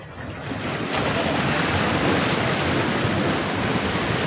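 Small waves washing against shoreline rocks: a steady rushing wash that grows louder about a second in.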